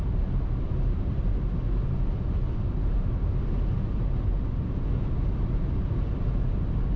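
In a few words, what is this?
car road noise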